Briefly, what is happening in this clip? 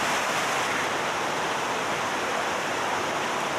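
Water of a small forest waterfall rushing steadily over rocks.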